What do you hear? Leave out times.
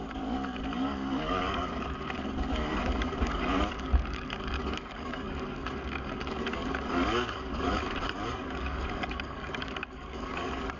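KTM SX250 two-stroke dirt bike engine through a Pro Circuit R-304 shorty silencer, revving up and down as the bike is ridden hard along a trail.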